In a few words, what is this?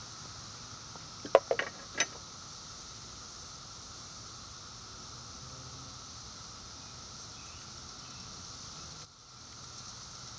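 metal clink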